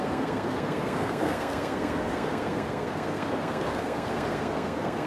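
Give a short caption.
Steady rushing of water and waves with the low hum of a boat's motor underneath, holding even throughout.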